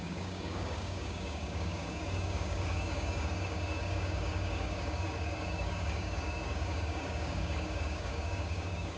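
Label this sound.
meat grinder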